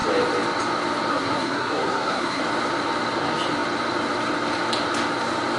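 Steady room noise: an even hiss with a faint low hum and a thin high tone throughout, and no clear voice.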